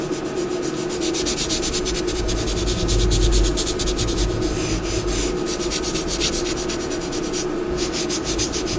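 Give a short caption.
A foam sponge blending tool rubbing black soft pastel into PastelMat paper in quick back-and-forth strokes, a faint scratchy rubbing with a couple of brief pauses, over a low steady hum.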